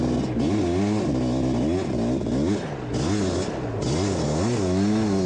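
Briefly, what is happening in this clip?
Suzuki LT500R Quadzilla's 500cc single-cylinder two-stroke engine, breathing through an FMF Fatty pipe and Powercore silencer, revving up and down in repeated throttle bursts as the quad slides on gravel. First heard from beside the road as it approaches.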